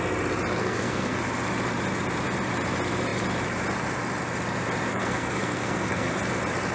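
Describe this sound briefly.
John Deere 3010 tractor engine running loud and steady, heard from close by on the tractor.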